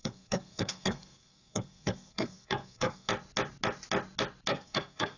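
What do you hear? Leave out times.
Claw hammer tapping the corner joint of a wooden canvas stretcher frame to drive it together: four quick taps.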